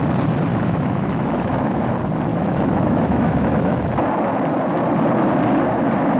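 Rocket engines at liftoff: a loud, dense, steady noise of rushing exhaust with no clear pitch, holding at an even level as the rocket climbs.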